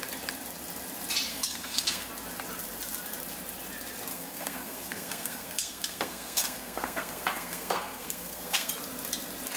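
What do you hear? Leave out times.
Pork belly sizzling steadily on a tabletop barbecue grill, with metal chopsticks clicking now and then against a steel bowl as cold buckwheat noodles are stirred.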